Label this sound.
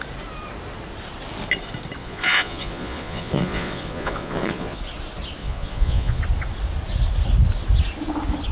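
dishes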